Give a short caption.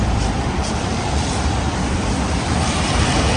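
Road traffic on a wet city street: vehicles passing over a steady low rumble, their tyres hissing on the wet road.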